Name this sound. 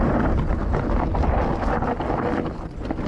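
wind noise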